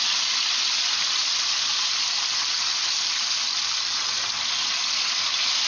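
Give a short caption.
Tandoori chicken pieces in a yogurt marinade sizzling as they shallow-fry in hot oil in a frying pan.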